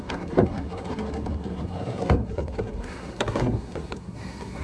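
Flat-screen TV being lifted and set into a loaded pickup truck bed: a few knocks and bumps as it meets the load, over a low rumble of handling noise.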